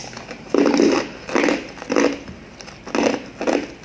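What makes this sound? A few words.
ice chewing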